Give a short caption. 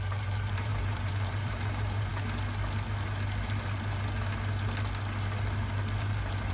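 Small metal lathe running steadily with a strong low motor hum, its tool bit turning down a thin 1/8-inch silver-steel rod held in a collet.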